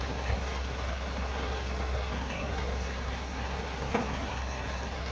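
Steady hum of a running refrigerator-freezer compressor together with the whir of an electric pedestal fan blowing on it to cool the overheating compressor. There is a faint tick a little past halfway.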